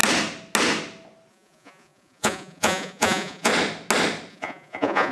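Hammer driving nails into a wooden board: four sharp blows about half a second apart, a pause of over a second, then another run of about five blows and a few lighter taps near the end.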